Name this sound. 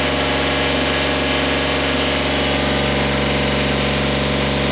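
mower engine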